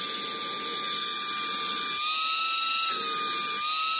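Small cordless handheld vacuum with a 120 W brushless motor running at its second speed with the nozzle off: a steady high whine over the rush of air. About halfway and again near the end the rush of air drops away and the whine rises slightly as a palm closes off the intake, then the air noise comes back.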